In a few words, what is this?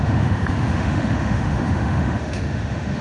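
vehicle engine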